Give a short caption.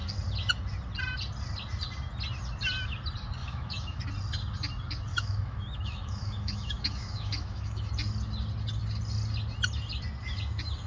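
Helmeted guineafowl keets peeping: many short, high chirps in quick succession, over a low steady hum.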